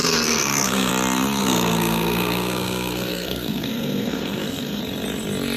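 A man blowing a long lip trill, a motorboat raspberry with the lips buzzing. It is one steady buzzing tone lasting about six seconds, wavering a little in pitch.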